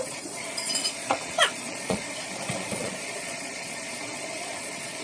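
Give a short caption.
Kitchen tap running steadily into a sink while dishes are washed, with scattered clinks and knocks of cups and utensils against the sink.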